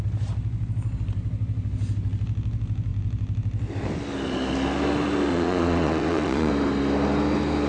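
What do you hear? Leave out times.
Snowmobile engine running at a steady low idle.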